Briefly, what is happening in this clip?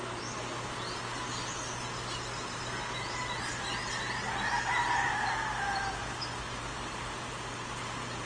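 Steady rush of flowing river water, with small birds chirping in short high notes throughout.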